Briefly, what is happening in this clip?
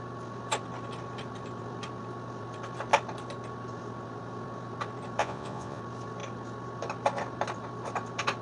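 Scattered metallic clicks and clinks of hand tools and small metal parts being handled while working on a scooter's rear transmission case.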